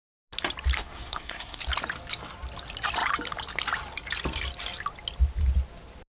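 Hands sloshing and rubbing raw pork in a stainless steel bowl of water, with many irregular splashes and drips as pieces are lifted out, starting about half a second in.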